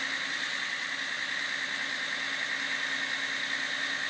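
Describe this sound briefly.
Aerial ladder fire truck running steadily while its ladder is being lowered, with a steady engine drone and a higher steady whine over it.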